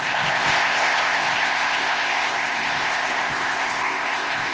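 Large audience applauding: steady clapping from many hands that starts abruptly and tails off near the end.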